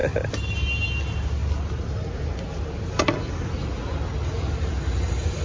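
Steady low rumble of street traffic, with a brief voice at the start and a single sharp click about two and a half seconds in.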